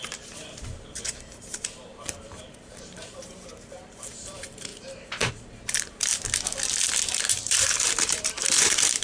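Soft clicks of trading cards being handled, then, from about five and a half seconds in, the foil wrapper of a Panini Score football card pack crinkling loudly as it is torn open.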